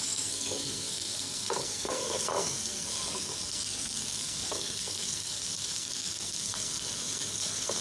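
A spoon scraping and knocking now and then against a ceramic dish as a thick feta and cream cheese spread is stirred and smoothed, over a steady high hiss.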